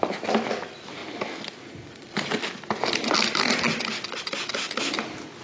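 A Rain-X trigger spray bottle is spritzed several times in quick succession about halfway through, each spray a short hiss, among small clicks and handling sounds. An applicator pad then rubs on the windshield glass.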